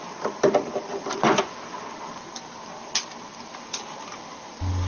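A few soft plastic clicks and knocks from hands handling a plastic battery box and the caps on its 12 V socket panel, the loudest about one and a half seconds in, then a few faint ticks; a steady low hum starts near the end.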